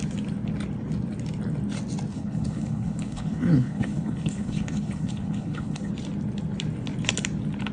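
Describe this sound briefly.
Close-up chewing and biting of crispy fried Chinese takeout food.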